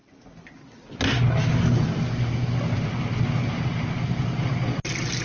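Kenmore 18-inch portable dishwasher in its rinse cycle, starting suddenly about half a second in: a steady motor hum under rushing water. Near the end, after a short break, the water it pumps out splashes brighter into the sink.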